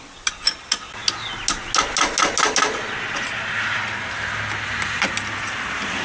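Metal hand tools clicking and clinking on a battery cable terminal bolt as pliers are worked onto it. A quick run of sharp clicks, about five a second, comes between one and three seconds in. After that come a few scattered clicks over a steady low hum.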